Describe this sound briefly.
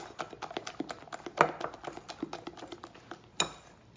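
A hand utensil beating a runny egg, butter and corn-syrup pie filling in a glass bowl.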